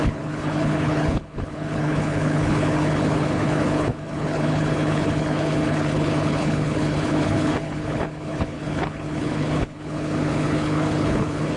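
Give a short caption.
Small boat motor running at a steady, unchanging speed as the boat cruises, a constant-pitched drone over a broad hiss of wind and water.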